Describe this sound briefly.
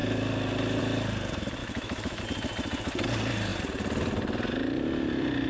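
2018 KTM 500 EXC-F's single-cylinder four-stroke engine running as the dirt bike pulls away and rides on. Its pitch rises and falls repeatedly with throttle and gear changes.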